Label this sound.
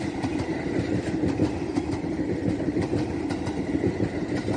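electric train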